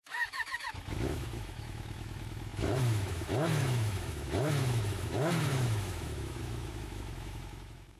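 Motorcycle engine: a few short high chirps, then the engine runs from about a second in and is revved four times in quick blips, each rising sharply in pitch and falling back, before easing off and fading out at the end.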